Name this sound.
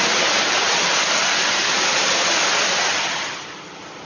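noise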